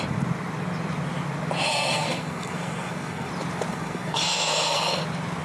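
A car's engine running with a low, steady hum as it creeps slowly alongside, broken by three short hissing bursts roughly two seconds apart, the last one the loudest and longest.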